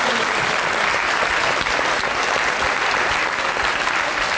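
A large studio audience applauding steadily.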